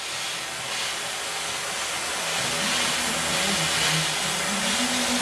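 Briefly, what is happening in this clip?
Gas torch burning with a steady hiss as its flame heats a tinned patch on a steel fender for lead filling.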